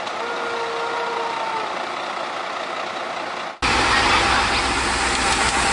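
Heavy mobile-crane diesel engine running, with a faint whine about half a second in. About three and a half seconds in, the sound cuts abruptly to a louder, steady low rumble of another crane's engine.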